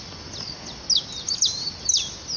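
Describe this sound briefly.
Saffron finch (canário-da-terra) singing: about four phrases of quick, sharp, high notes that slur steeply downward.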